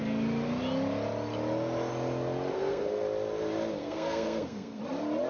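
Formula Offroad buggy's engine at high revs under full throttle, its pitch climbing steadily for about four seconds, then dropping and surging again twice near the end as the throttle is lifted and reapplied.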